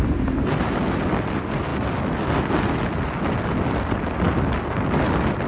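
Strong wind buffeting the microphone, a steady low rush with no pauses, the hiss growing a little brighter about half a second in.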